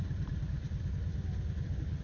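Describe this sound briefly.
Kawasaki KVF 750 Brute Force quad's V-twin engine idling steadily with an even, low pulsing beat.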